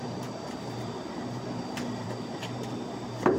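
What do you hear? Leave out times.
Beef chuck tender being cut into cubes on a cutting board.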